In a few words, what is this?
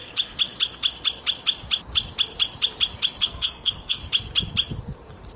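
chirping call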